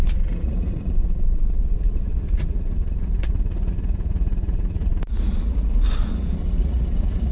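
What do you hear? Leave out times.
Scattered light clicks and rattles.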